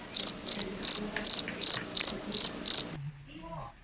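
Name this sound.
cricket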